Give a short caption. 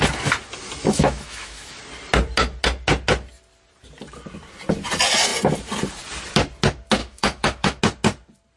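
Wooden slats knocking and clicking as they are handled and fitted onto wooden dowel pins.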